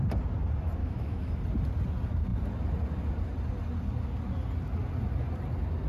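Low, steady outdoor rumble, with one sharp click about half a second in.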